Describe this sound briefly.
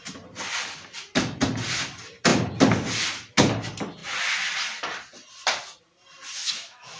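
Cedrinho wood ceiling boards being slid and pushed into place in a wooden frame.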